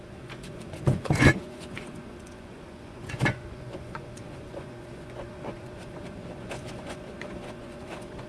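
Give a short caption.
Wooden knocks and bumps from a plywood panel being handled.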